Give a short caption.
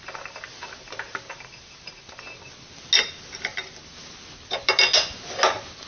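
Steel lathe tooling being fitted and clamped: a wrench and a tool post extension clanking and clicking against a quick-change tool post.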